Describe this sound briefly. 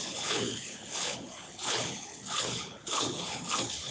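Hand milking a cow.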